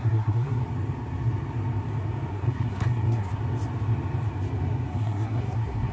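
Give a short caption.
Carrier gas furnace running on LP with its burners lit and the burner cover off: a steady low rumble of the burner flames and draft-inducer motor, firing on a call for auxiliary heat.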